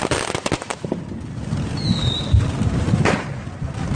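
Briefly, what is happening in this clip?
TNT Pink Diamonds fountain firework burning.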